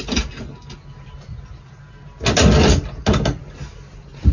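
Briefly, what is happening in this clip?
Short knocks and clicks of hand work on the engine's parts.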